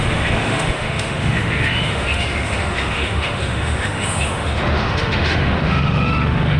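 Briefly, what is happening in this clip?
Songbirds singing a run of clear whistled phrases and chirps over the steady rush of flowing river water.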